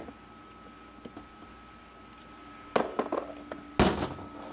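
Hand tools and loose metal transmission parts clinking and knocking during a teardown: a few light clicks, a quick run of clinks about three seconds in, then two heavier knocks near the end.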